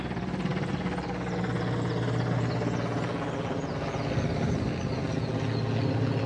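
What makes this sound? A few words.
engine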